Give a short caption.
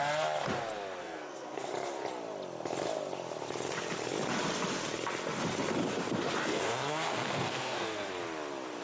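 Chainsaw cutting into timber, its engine revving up and down.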